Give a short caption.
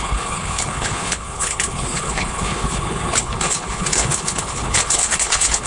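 Large pot of water and chickpeas heating toward the boil, crackling with irregular clicks and pops over a steady hiss.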